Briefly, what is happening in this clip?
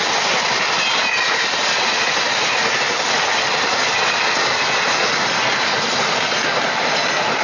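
Indian Railways passenger train hauled by a WAP-4 electric locomotive running past: a steady rush of the coaches on the track.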